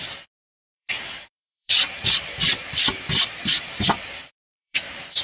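Quick rubbing strokes on sketch paper: a few short scuffs, then an even run of about seven strokes at roughly three a second, then two more near the end.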